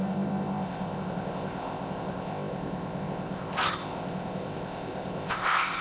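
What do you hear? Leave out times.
Steady low mechanical hum of the ferry's machinery heard inside the ship.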